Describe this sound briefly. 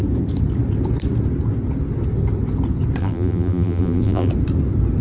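Wood campfire crackling, with a few sharp pops over a steady low rumble.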